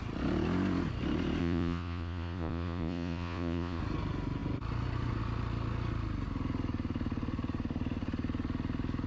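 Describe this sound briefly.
A motor vehicle engine running.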